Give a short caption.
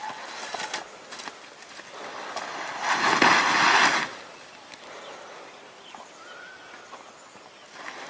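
Sheep bleating off and on, several short wavering cries, with scattered light clicks and knocks of cooking utensils.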